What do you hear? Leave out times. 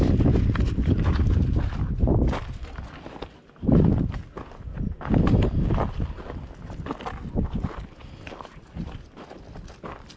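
Footsteps crunching on a gravel and rock trail.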